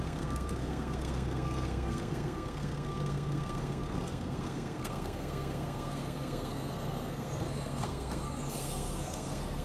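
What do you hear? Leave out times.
Articulated diesel transit bus (Neoplan AN459) heard from inside while under way.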